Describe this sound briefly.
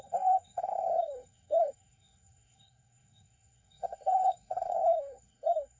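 Spotted dove cooing.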